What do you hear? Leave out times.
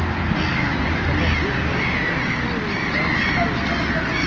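A dense chorus of many wild birds calling and chattering at once.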